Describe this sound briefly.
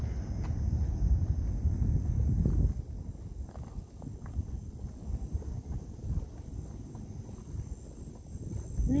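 Night insects, crickets or similar, singing in a steady high trill with a quicker pulsing chirp above it throughout.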